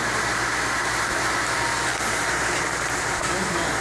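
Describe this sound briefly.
Steady rushing room noise with faint, indistinct voices beneath it.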